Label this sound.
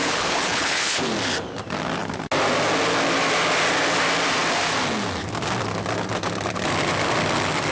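funny car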